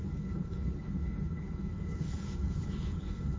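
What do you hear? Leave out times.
Inside an electric passenger train running along the track: a steady low rumble with a faint, steady high whine and occasional light clicks.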